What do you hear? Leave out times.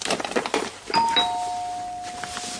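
Two-tone ding-dong doorbell chime: a higher note.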